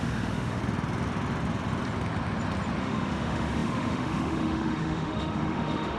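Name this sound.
motorcycle engine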